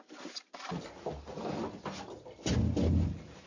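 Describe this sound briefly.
Cardboard packaging being torn and pulled apart, with plastic wrapping crinkling. Several heavy thuds.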